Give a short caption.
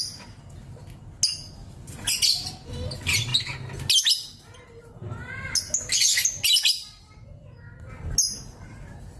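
Lovebird chirping: a long series of short, shrill, high-pitched chirps and squeaks with brief pauses between them, some coming in quick runs.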